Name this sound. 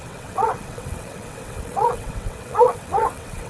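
animal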